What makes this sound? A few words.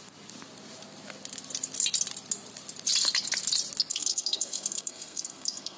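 frying oil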